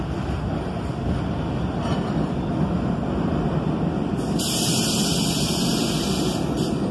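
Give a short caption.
Subway train pulling out along an elevated track.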